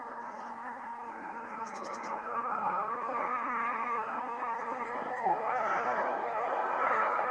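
Airbus A330 twin-engine jetliner on final approach: a steady jet engine rumble with a thin whistling whine, growing louder as it comes close and touches down near the end.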